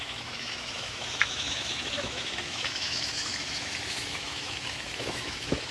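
Pond fountain spraying water that splashes back onto the pond surface: a steady hiss of falling water.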